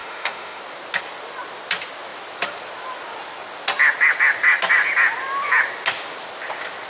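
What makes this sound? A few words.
bird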